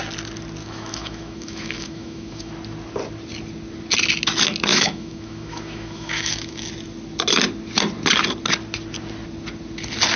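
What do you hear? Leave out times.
Glossy slime and foam-bead floam being peeled out of a plastic tray and pressed into more slime by hand: sticky peeling and the small clicks and rustles of the foam beads, coming in irregular bursts.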